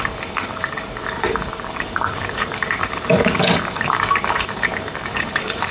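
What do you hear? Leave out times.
Wooden spoon stirring thin braising liquid in an enameled cast-iron Dutch oven: soft sloshing and bubbling with a few light knocks of the spoon against the pot.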